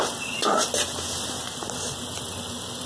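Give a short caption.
A few soft, separate clicks and rustles from the camera being handled and moved, over a quiet background.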